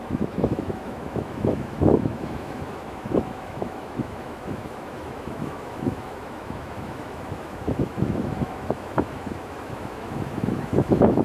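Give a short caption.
Wind buffeting the microphone in irregular gusts.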